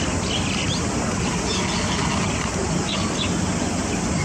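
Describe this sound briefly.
Small birds chirping in short scattered notes over the steady hiss of a shallow stream.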